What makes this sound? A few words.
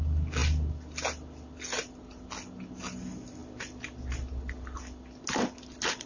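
handling noise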